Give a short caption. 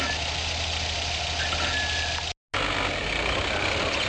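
Off-road 4x4's engine running steadily at low revs.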